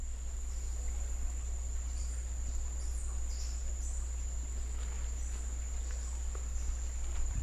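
Steady high-pitched insect drone, with a few short high chirps over it and a low steady rumble beneath; a few low knocks come in near the end.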